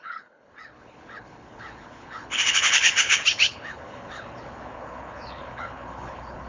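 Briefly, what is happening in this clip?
Eurasian magpies chattering.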